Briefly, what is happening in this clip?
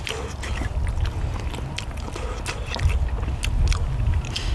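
People eating spicy stir-fried chicken and udon noodles with chopsticks: chewing, several brief noodle slurps and small chopstick clicks and scrapes, over a steady low rumble.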